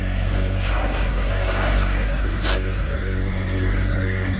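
Steady low engine drone, typical of earth-moving machinery running, with a faint splash or two from dogs swimming.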